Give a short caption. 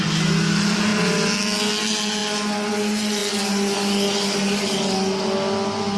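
A pack of compact stock cars racing on a short oval, several engines running together, their pitch rising and falling over and over as the cars accelerate and lift for the turns.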